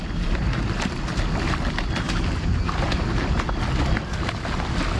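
Wind rumbling on the microphone over water lapping and splashing around a kayak, with many small splashes and drips clicking throughout.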